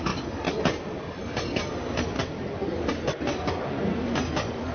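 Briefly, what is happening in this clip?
HO-scale model train rolling along the track, heard from a camera riding on one of its cars: a steady rolling noise with frequent, irregular sharp clicks from the wheels on the rails.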